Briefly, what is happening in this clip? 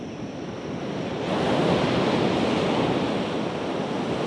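Pacific Ocean surf breaking on a sandy beach: a steady wash of water with four waves swelling and crashing.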